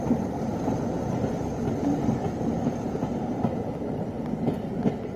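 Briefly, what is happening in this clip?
A Class 31 diesel-hauled passenger train pulling away over the rails, its rumble falling away gradually, over the steady idle of a pair of Class 25 diesel locomotives.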